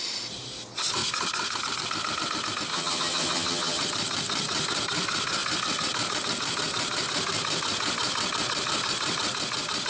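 Compressed air hissing into a small three-cylinder radial model engine, which about half a second in starts and settles into a slow idle: a fast, even string of sharp exhaust puffs. The engine runs on compressed air and has overhead valves worked by pushrods.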